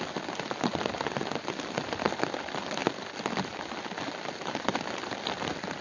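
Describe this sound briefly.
Continuous rain falling: a dense, even hiss of drops.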